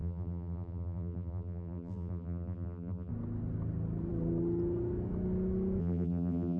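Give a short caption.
The 2023 Ford F-150 Raptor's 3.5-litre twin-turbo V6 heard from inside the cab while accelerating onto an interstate.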